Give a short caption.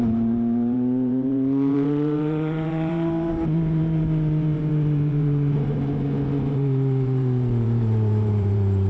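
Yamaha MT-09's inline three-cylinder engine running through a Revoc SP full exhaust system under way. The revs rise and fall continuously, with sudden steps in pitch several times as it changes gear.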